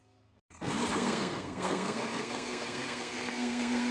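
Countertop blender running, blending soaked dates with coconut milk and vanilla into a thick date caramel. It starts suddenly about half a second in, its motor pitch wavers briefly, then holds steady.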